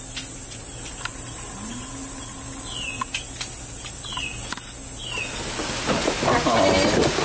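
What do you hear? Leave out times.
Birds calling in the open: first a fast run of short repeated notes.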